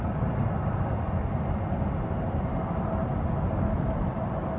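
Jet airliner engines running, a steady low rumble with a steady whining tone above it.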